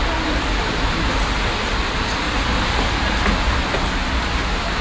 Löhrrondell, square, Koblenz, Deutschland - Löhrrondell 3
Binaural recording of the square. Third of several recordings to describe the square acoustically. More remote, people waiting, entering a shop, leaving, talking on the phone.